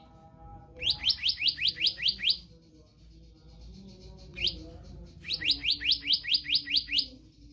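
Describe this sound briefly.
Black-naped monarch singing.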